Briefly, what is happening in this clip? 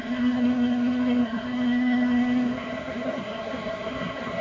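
Webasto diesel-fired auxiliary heater under a 2001 Dodge Cummins pickup running, its combustion blower motor giving a steady hum with a few brief dips.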